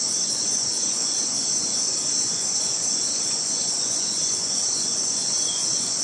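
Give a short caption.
A steady, high-pitched chorus of crickets and other insects trilling with a fast, even pulse.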